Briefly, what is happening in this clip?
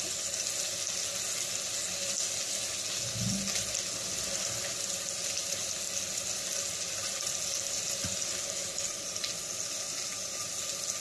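Chopped vegetables and spices frying in oil in a pressure-cooker pot.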